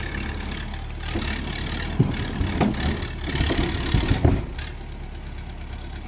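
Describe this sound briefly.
Tractor engine running steadily.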